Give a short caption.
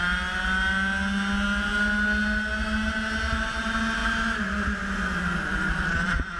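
Racing kart engine heard onboard at race pace.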